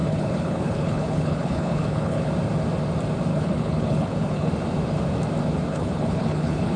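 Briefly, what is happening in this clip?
Steady low mechanical hum.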